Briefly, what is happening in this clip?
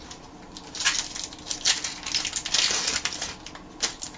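Crinkling and tearing of a trading-card pack's foil wrapper as it is opened by hand.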